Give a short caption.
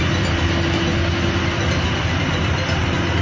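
Steady low mechanical rumble with a faint hum that fades in and out.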